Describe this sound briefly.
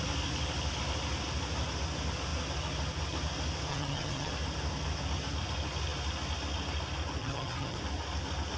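Heavy engine idling steadily, with an even low throb that neither builds nor fades.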